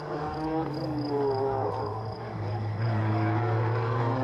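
Ford Sierra Cosworth rally car at full throttle on a distant stretch of the stage, its engine note climbing through the revs and dropping back at each upshift.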